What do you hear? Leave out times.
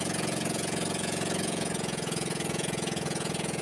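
Small inboard engine of a pumpboat (motorized outrigger bangka) running steadily under way.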